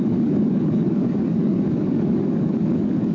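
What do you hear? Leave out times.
Steady, low cabin noise inside a Boeing 737-800 climbing after takeoff: its CFM56-7B jet engines at climb power and the rush of air past the fuselage, heard from a window seat over the wing.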